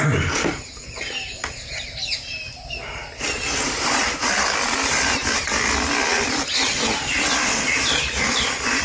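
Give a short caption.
Fibre telescopic harvesting pole being extended by hand.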